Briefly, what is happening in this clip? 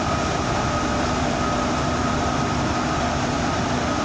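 Steady road and engine noise heard from inside a double-decker bus driving through a road tunnel, with a steady whine over it.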